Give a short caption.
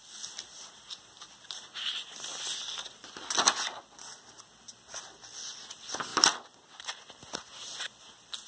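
Pages of a spiral-bound paper sketchbook being turned and handled: paper rustling.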